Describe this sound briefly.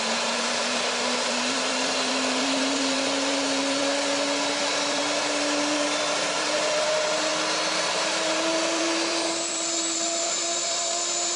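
Dornier 328JET's Pratt & Whitney Canada PW306B turbofan spooling up during engine start: a steady loud rushing jet noise.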